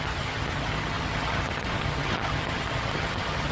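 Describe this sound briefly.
Hiss and crackle of an old archival soundtrack with no program sound: steady noise with scattered clicks and pops and a low mains hum.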